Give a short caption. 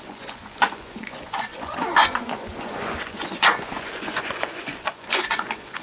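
Labrador puppies lapping and slurping milk from a stainless steel saucer dish in clumsy first tries at drinking from a dish, with many small irregular clicks and taps of mouths and paws against the metal.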